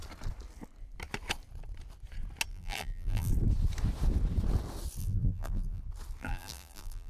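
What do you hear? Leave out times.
Handling noise from a prone shooter settling in behind a rifle on gravel: scattered sharp clicks and rustles.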